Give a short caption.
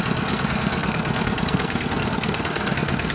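Single-cylinder diesel engine of a two-wheel walking tractor running steadily under load as it pulls a trailer, a fast even putter with a steady whine running through it.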